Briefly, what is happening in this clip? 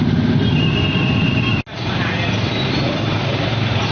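Diesel trucks running at low speed as they creep past, with road traffic around.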